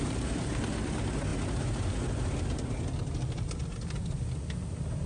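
Automatic car wash running over the car during an exterior wash, heard from inside the cabin: water spray and wash machinery make a steady rushing noise with a deep rumble.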